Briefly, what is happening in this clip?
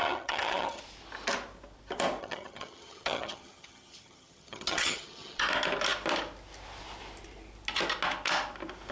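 Metal hand tools at work on bolts: a socket on a T-bar wrench clinking onto and turning the bolts, with irregular sharp metallic clicks and short scrapes.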